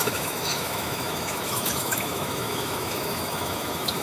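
Makgeolli being poured from its bottle into a small cup, a faint liquid trickle, after one sharp knock of tableware set down on the wooden table at the start.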